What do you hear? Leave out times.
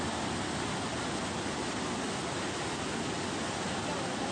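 Floodwater released from a reservoir's gates rushing in white rapids over a washed-out road: a loud, steady rush of churning water.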